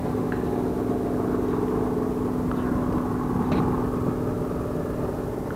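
Steady low mechanical drone of a distant helicopter, with a few faint ticks.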